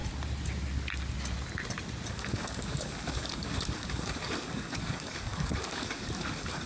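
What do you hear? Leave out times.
Horse hooves stepping on soft arena dirt, faint, with scattered light clicks and a few sharper knocks.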